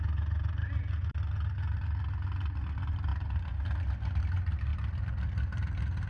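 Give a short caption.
Mega trucks' big-block engines, nitrous-injected and supercharged, running hard out on the course: a loud, steady low rumble.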